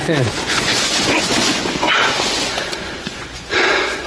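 A short laugh, then footsteps rustling through grass and undergrowth with a couple of loud breaths as soldiers move quickly on foot.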